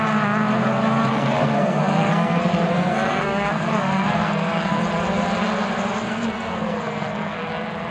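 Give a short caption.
Several autocross race cars running hard on a dirt track, their engines revving up and falling back in pitch over and over as they race.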